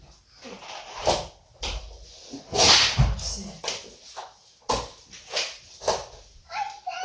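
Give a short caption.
Wet string mop being swished and pushed across a laminate floor in irregular strokes.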